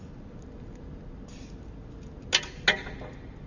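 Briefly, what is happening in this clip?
A few short metallic clicks and clinks from steel reclaimer chain links and pins being handled.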